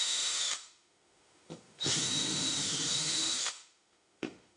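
DeWalt cordless drill/driver running twice, first for about a second and then for about a second and a half, backing screws out of a rubber electrical box; its whine dips briefly partway through the second run. Light clicks between the runs and again near the end.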